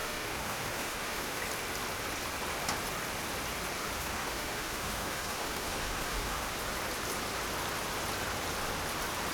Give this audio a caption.
Soundscapes > Nature
Rain at the House of Writers in Tarusa, Kaluga Region
wind, thunder, storm, nature, weather, rain, field-recording